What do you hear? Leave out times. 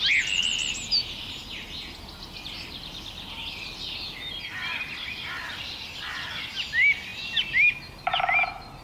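Forest ambience of songbirds chirping and singing in bouts of quick, high, sweeping notes over a faint steady background hiss.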